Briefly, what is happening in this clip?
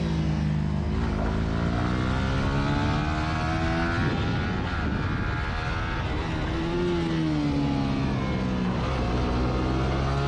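Suzuki GSX-R150's single-cylinder engine being ridden hard on a race lap, its pitch climbing as it revs out and dropping back, over and over, with a steady low rumble underneath.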